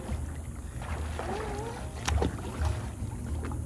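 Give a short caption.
Water splashing as a swimmer does front crawl in a pool.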